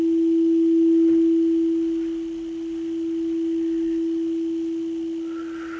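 Crystal singing bowl sounding one steady, pure tone that slowly swells and fades. A second, fainter and higher tone comes in near the end.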